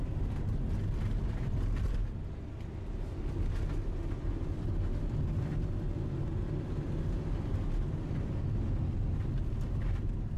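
Car driving, heard from inside the cabin: a steady low rumble of engine and tyres on the road. It eases briefly about two seconds in.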